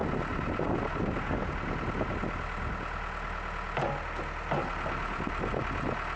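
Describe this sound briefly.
Case 430 skid steer loader's diesel engine running as the machine drives, turns and lifts its bucket, with scattered clanks and knocks from the loader.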